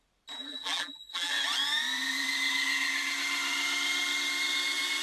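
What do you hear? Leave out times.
Black & Decker EGBL108 cordless drill-driver driving a large wood screw. Two brief trigger pulls come first.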